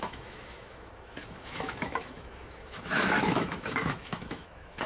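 Dry firewood sticks knocking and scraping against each other as they are laid by hand on a hearth, with irregular light clacks and a louder clatter about three seconds in.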